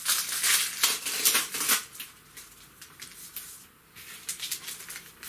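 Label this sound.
paper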